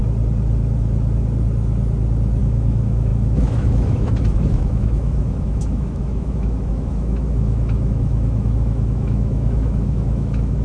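Semi-truck cab interior while driving: a steady low engine drone mixed with road and tyre noise, with a rougher rumbling stretch about three and a half seconds in.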